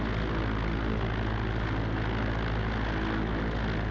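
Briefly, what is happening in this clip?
Propeller aircraft engines droning.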